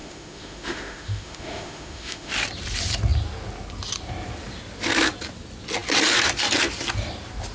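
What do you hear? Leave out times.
Short scratchy strokes of a paintbrush scraping paint onto rough, textured paper, several in quick clusters.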